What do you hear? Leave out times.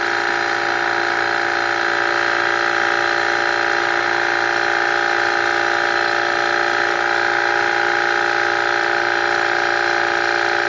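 Small model Stirling engine running fast.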